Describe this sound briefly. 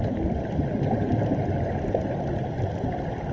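Steady, muffled underwater rushing and gurgling of air bubbling out of sea-walking helmets fed by surface air hoses, heard through a GoPro's waterproof housing.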